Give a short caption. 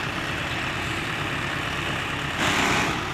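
Mahindra Arjun 555 tractor's diesel engine running steadily under load as it strains to pull a log-loaded trolley.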